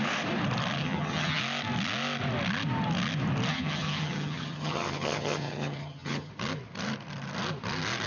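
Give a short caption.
Mega truck's engine revving hard in repeated rising and falling surges, with sharp bangs and clattering as the truck lands and tumbles.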